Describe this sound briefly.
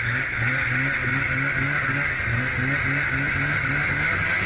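Snowmobile engine running under way across snow, its pitch rising and falling with the throttle.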